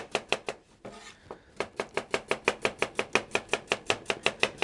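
Kitchen knife slicing peeled raw potato very thin on a plastic cutting board: rapid, even knocks on the board, about seven a second, with a short pause about a second in.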